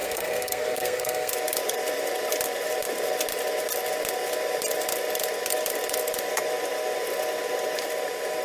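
Hand tools working bolts on a motorcycle engine: sharp metallic clicks and clinks, irregular and several a second, ending about six and a half seconds in. The bolts being tightened are the timing-belt lock bolts. A faint steady hum runs underneath.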